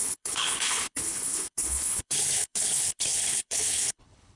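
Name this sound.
running water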